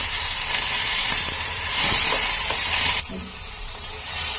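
Chopped tomatoes sizzling in hot mustard oil with fried onions and spices as a steel spoon stirs them. The sizzle swells about two seconds in and drops suddenly just past three seconds.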